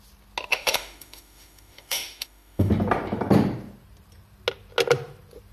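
Hardware being handled by hand: a few sharp clicks and knocks, a scraping rustle lasting about a second in the middle, then two more clicks, over a faint low hum.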